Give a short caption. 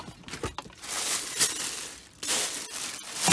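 Plastic carrier bag rustling and crinkling as it is handled and unwrapped.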